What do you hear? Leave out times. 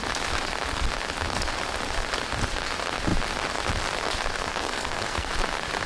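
Heavy rain falling steadily, with a dense stream of close, sharp drop impacts on surfaces.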